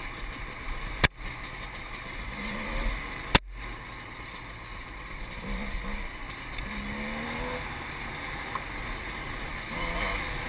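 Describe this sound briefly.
Enduro dirt bike engine heard through a GoPro housing, revving up and down as it rides a rough trail, with a few sharp knocks from the bike jolting over bumps.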